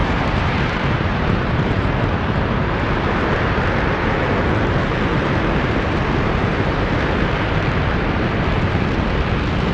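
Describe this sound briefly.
RS-25 liquid-hydrogen/liquid-oxygen rocket engine firing steadily in a ground hot-fire test: a loud, unbroken, even noise with a deep rumble underneath that holds at one level throughout.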